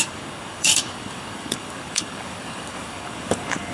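A handful of sharp, separate clicks and knocks, the loudest a little under a second in, over a faint steady high-pitched tone.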